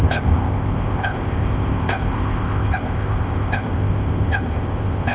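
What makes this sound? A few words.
bird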